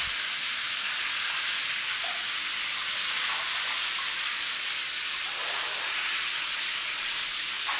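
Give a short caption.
Shower running, its spray hissing steadily onto a tiled shower floor where the water stands in a pool instead of draining.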